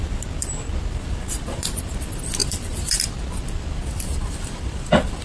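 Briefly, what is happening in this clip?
Thin metal double-pointed knitting needles clicking and tapping against each other at irregular intervals as stitches are knitted in the round.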